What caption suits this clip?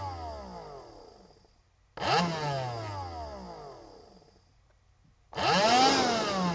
Various length of firering up a small vacuumduster